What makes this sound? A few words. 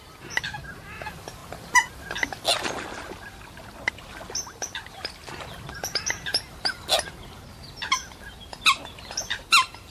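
water hen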